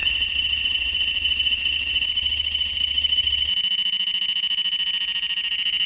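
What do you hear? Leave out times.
Radar detector alert.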